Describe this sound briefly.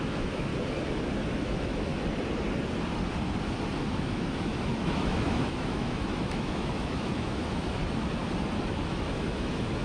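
Steady roar of a fast-flowing river.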